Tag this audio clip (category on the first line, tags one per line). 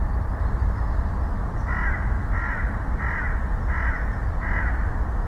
Soundscapes > Nature
natural-soundscape
phenological-recording